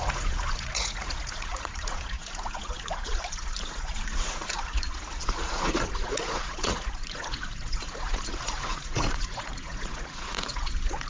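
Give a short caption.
Trout stream water running and splashing, with a few sharp clicks or knocks scattered through.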